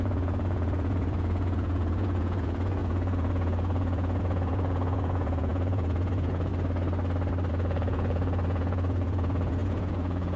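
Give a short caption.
Steady drone of a small helicopter in flight heard from inside the cockpit: a constant low hum of engine and rotor with a wash of noise over it.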